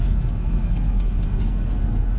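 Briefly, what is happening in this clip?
Steady low rumble of a car idling while stopped at a red light.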